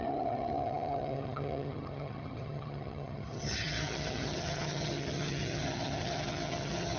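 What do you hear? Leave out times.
Tractor engine running hard as it skids a log through mud.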